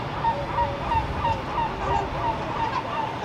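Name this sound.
bird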